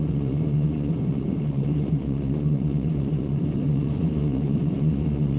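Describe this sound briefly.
Cabin noise of a Tupolev Tu-154M airliner in flight: a loud, steady drone of its rear-mounted D-30KU turbofan engines and airflow, with a strong low hum.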